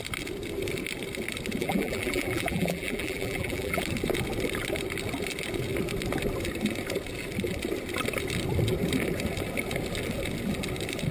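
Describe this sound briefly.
Underwater water noise heard through a submerged camera: an uneven, muffled gurgling and sloshing with scattered faint clicks.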